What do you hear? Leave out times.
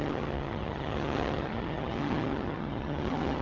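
Steady, loud rumble of heavy machinery running.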